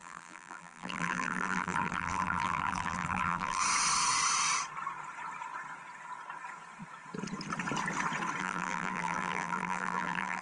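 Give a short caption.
A scuba diver's regulator breathing underwater.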